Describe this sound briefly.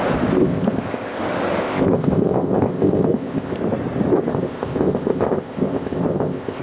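Road traffic noise from a busy street, a shifting rush of passing cars with wind buffeting the microphone.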